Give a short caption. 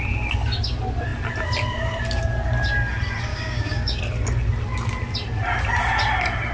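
Eating sounds: short clicks of a plastic spoon against a paper food box, and chewing.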